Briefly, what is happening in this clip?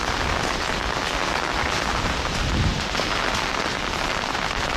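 Rain falling steadily, an even hiss dotted with many small drop ticks.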